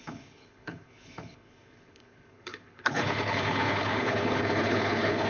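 A few light knocks, then the Axminster ATDP13B bench pillar drill's induction motor is switched on about three seconds in and runs steadily, spinning the chuck and test bar.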